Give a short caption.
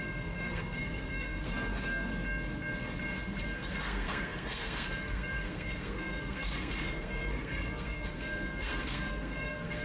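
Double-stacked container wagons of a long freight train rolling past: a steady low rumble with irregular sharp clacks from the wheels on the rails, and a steady high whine held throughout.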